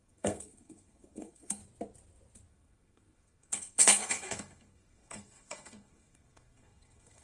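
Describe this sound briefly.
Enamel mug handled with a cloth and set onto a spirit stove's metal wind shield and pot stand: a scatter of light knocks and clinks.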